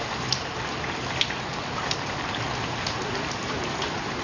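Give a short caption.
Steady rain falling on a wet path and puddles, with sharp single drops clicking close by throughout.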